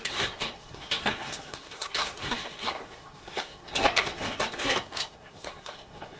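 Steel drum smoker section being handled and set onto its base: irregular clanks, knocks and scrapes of metal.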